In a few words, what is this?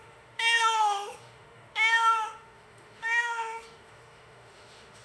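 cat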